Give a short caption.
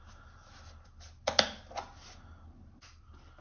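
Hand tools and small hard parts handled on a workbench: scattered light clicks and taps.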